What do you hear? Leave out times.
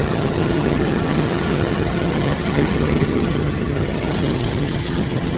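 WashTec automatic car wash spraying water over a car, heard from inside the cabin: a loud, steady rush and rumble of water on the glass and body.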